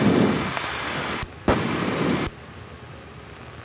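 Steady hiss of engine and wind noise in the cockpit of a 1966 Cessna 172G on approach at reduced power, as picked up through the headset intercom. The noise cuts out with a click about one and a half seconds in, comes back briefly with another click, then cuts out again with a click a little past halfway, leaving it much quieter: the intercom's voice-activated squelch closing and opening.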